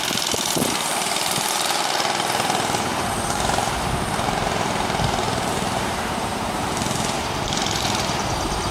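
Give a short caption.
Mini bike's small engine running steadily while it is ridden.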